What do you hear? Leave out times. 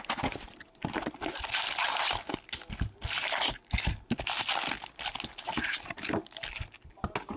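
Foil wrappers of Bowman jumbo baseball-card packs crinkling and tearing as the packs are ripped open and handled.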